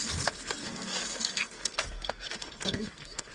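Scattered light clicks, clinks and knocks of metal gear and weapons being handled around an armoured vehicle, over a steady background hiss.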